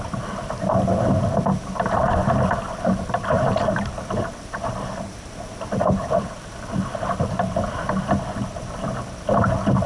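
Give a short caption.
Sea water sloshing and slapping against the plastic hull of a kayak bobbing on choppy water, coming in irregular surges with small knocks.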